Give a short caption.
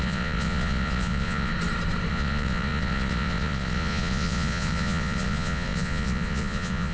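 Motorcycle engine running steadily at cruising speed, with wind and road noise on the bike-mounted camera's microphone.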